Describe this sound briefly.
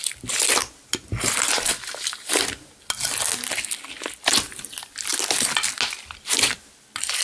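Hands kneading and squeezing clear slime mixed with crushed makeup powder, pearl beads and glitter: irregular sticky pops and clicks with crunching as the beads and powder are worked into the slime.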